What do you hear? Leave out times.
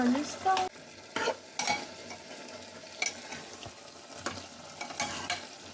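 A spoon stirring chicken curry in a pan just after garam masala has gone in, knocking and scraping against the pan at irregular intervals. Under it the chicken cooks with a steady sizzle.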